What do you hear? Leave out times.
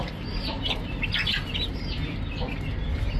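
A group of young, half-feathered chickens peeping continuously.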